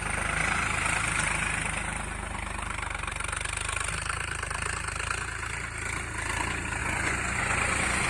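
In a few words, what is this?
tractor engine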